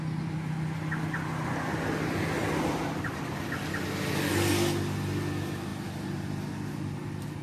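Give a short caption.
Vehicle engine idling steadily.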